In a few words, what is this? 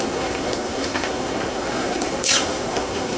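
chewing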